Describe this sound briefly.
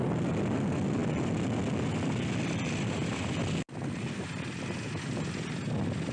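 Loud wind buffeting the microphone on a moving motorcycle, a steady rumbling noise broken by a few abrupt cuts.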